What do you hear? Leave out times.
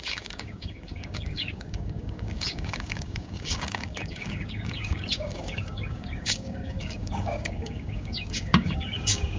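Plastic candy-bar wrappers crinkling and crackling as they are handled and squeezed, in irregular short crackles.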